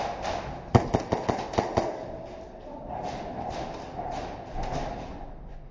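WE GP1799 gas blowback airsoft pistol firing a quick string of about six sharp shots about a second in, with another sharp double crack near the end.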